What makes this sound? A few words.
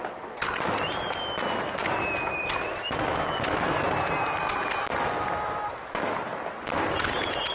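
fireworks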